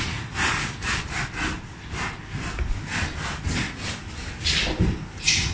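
Fingers swiping and tapping on the glass of a touchscreen car radio: an irregular run of short rubbing swishes, two or three a second, with a sharper tap about two and a half seconds in.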